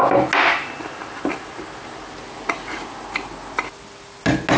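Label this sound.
hammer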